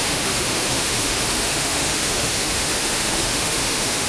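A waterfall and stream rushing: a steady, even noise of falling water with no breaks.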